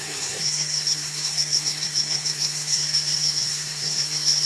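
An insect chirping in a steady run of short, high pulses, several a second, starting about half a second in.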